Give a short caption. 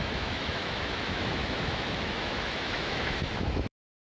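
Wind buffeting the microphone over breaking surf on a beach, a steady rushing noise.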